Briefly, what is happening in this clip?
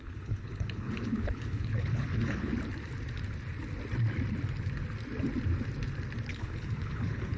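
Muffled underwater noise picked up by a submerged camera: a steady low water rumble and hiss with scattered clicks and knocks.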